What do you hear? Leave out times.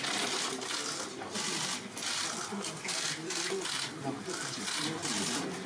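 Camera shutters clicking in quick, irregular runs as press photographers shoot a posed faceoff, over a low murmur of voices.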